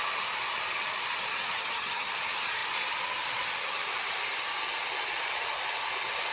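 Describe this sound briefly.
Sawmill machinery running with a steady mechanical noise, changing abruptly in character a few times.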